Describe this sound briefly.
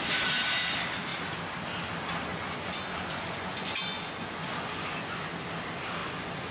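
Union Pacific double-stack intermodal train's loaded well cars rolling past: a steady rumble of steel wheels on rail with scattered clicks and clacks over the track, and a few short high-pitched wheel squeals.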